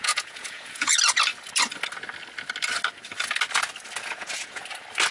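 Short, high-pitched squeaks and scrapes in irregular bursts as aluminium wing skins covered in blue protective plastic film are slid and lifted out of a wooden shipping crate.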